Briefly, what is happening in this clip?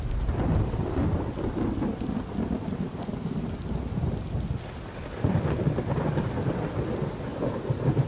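Steady rain falling.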